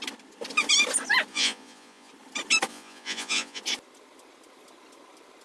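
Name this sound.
baby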